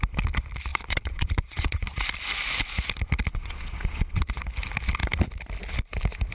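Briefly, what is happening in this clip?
A skier tumbling down a steep snow slope with a helmet camera.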